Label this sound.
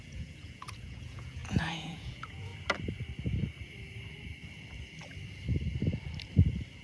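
water sloshing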